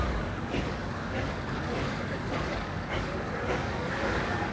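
Carriages of the Puffing Billy narrow-gauge steam railway rolling slowly past, their wheels clicking over the rail joints at a regular beat of a little under two clicks a second.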